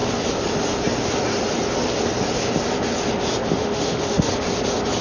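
Cloth rag rubbing wood stain onto a cedar box lid in quick, repeated back-and-forth wiping strokes, over a steady hum.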